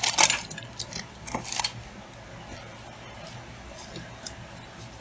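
Hands handling a small grosgrain ribbon bow on a cutting mat: two short rustles, one near the start and another about a second later, then quiet handling.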